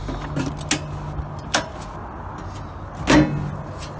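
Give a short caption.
Clicks and metallic knocks from an outdoor electrical service panel: its metal door opened and shut and a circuit breaker snapped back on to restore power.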